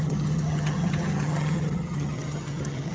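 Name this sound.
race car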